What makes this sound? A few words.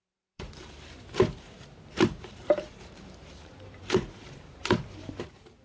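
impacts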